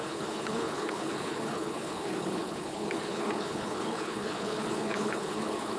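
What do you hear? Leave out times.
Swarm of honeybees buzzing steadily as they fly in and out of the hive entrance, a continuous low hum.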